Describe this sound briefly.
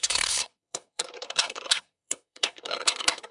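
Small metal magnetic balls clicking and snapping against one another as strips and rows are pressed together by hand, in rapid, irregular clicks and short rattles.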